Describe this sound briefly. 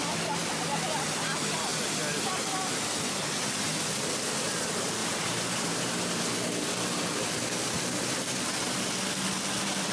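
Wind rushing over a phone microphone while cycling, with people's voices in the background.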